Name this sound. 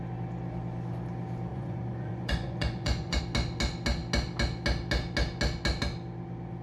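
clicking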